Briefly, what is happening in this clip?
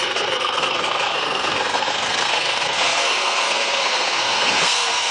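Highly modified 1984 Honda 250R engine, a liquid-cooled two-stroke single, running continuously in an ATC 70 three-wheeler.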